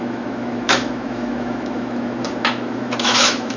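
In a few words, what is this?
electric screwdriver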